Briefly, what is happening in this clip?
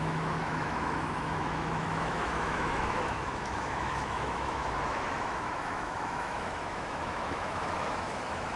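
Steady city street traffic noise.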